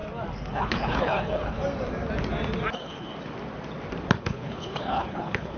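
A football being kicked and bouncing on a hard court: a few sharp thuds, the loudest about four seconds in, with players calling out.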